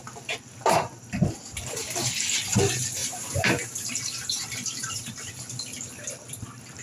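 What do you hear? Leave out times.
Pork boiling in broth in a frying pan: a steady bubbling of the liquid, broken by a few sharp knocks.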